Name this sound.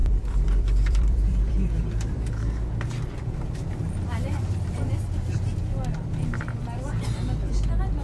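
bus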